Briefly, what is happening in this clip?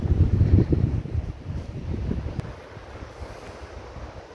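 Wind buffeting the microphone in uneven gusts, a low rumble that swells and fades. Scattered crunches of footsteps on dry leaves and twigs run through it.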